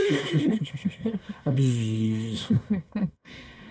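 Chickens calling: a call falling in pitch, then a quick run of short clucks, with a lower held call about halfway through.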